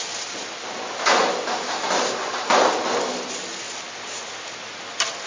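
Thin plastic food bag rustling as gloved hands handle it, with two louder crinkling swells about a second and a half and about two and a half seconds in. A single sharp knock on the wooden chopping board comes near the end.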